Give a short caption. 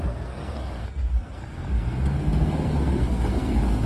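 Four-wheel-drive SUVs (a Maruti Gypsy, a Mitsubishi Pajero Sport and a Mitsubishi Pajero) driving through a fast, shallow river. Their engines rev and fall back over the rushing, splashing water.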